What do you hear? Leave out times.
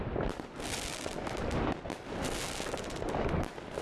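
Multi-shot consumer firework cake firing: a rapid, irregular string of launch thumps and bangs, with a crackling fizz from glittering stars between shots.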